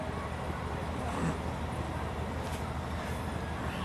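Steady background noise of a gathering heard through the stage microphones: a constant low hum under an even hiss, with faint indistinct voices.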